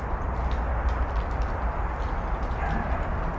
Piramida, Maribor, Slovenia - frozen drops
frozen drops on their way through tree crowns when leaves were bright orange, accompanied with highway traffic 100 meters below